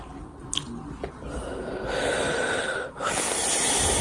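Two long breaths close to the microphone, each lasting about a second, with a short gap between them.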